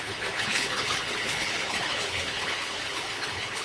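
Model trains running on a layout's track: a steady rolling rush of wheels on rails, with light irregular clicks over rail joints.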